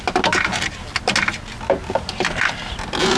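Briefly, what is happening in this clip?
Irregular clicks and knocks of a portable jump starter's clamps and cables being handled at a car battery.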